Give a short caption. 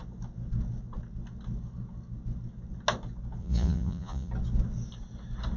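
Clicks and knocks of a graphics card being worked free of its motherboard slot latch and pulled out of a desktop case, over a steady low background hum.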